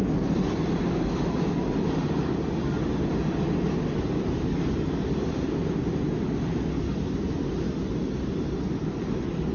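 New York City subway train pulling into the station on the track beside the platform: a loud, steady low rumble of wheels and motors that eases slowly as the train slows.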